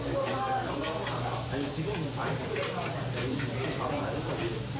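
Meat sizzling on a tabletop Korean barbecue grill while it is turned with metal tongs, with a steady hiss and scattered light clicks of the tongs against the grill.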